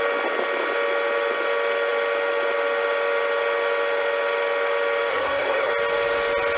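A steady hum of several unchanging tones over a faint hiss, with a few brief knocks right at the start.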